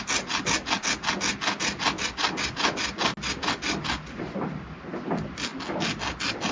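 Braided Dyneema rope being worked by hand, its strands rubbing and scraping in quick regular strokes, about four or five a second, as they are pulled through the braid. The strokes pause briefly about two-thirds of the way through, then resume.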